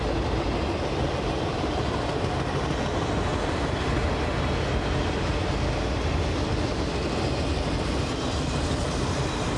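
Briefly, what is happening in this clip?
Freight train rolling past close by: a steady noise of auto-rack cars' wheels on the rails.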